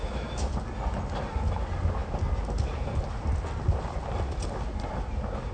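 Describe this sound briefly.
Footsteps on stone ground and stone steps: scattered, irregular knocks.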